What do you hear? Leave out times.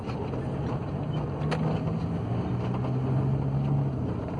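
Ford Transit van's diesel engine and road noise heard from inside the cab while driving.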